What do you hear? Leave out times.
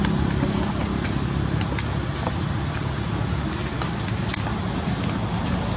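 Steady, high-pitched drone of insects calling without a break.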